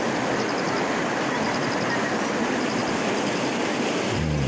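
Steady rush of flowing river water, with a person's brief low hum about four seconds in.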